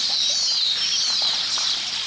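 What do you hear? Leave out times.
Baya weavers chattering: a continuous stream of rapid, high chirps, with a short lower whistle now and then.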